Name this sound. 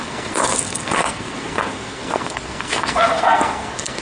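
footsteps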